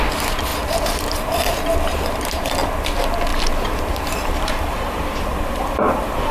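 A knife cutting into a baked pineapple shell, heard as faint crackling and clicks, with one sharp knock near the end.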